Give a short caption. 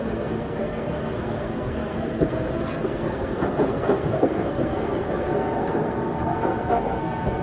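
Singapore MRT train running, heard from inside the car: a steady rumble of wheels on track under a constant motor hum.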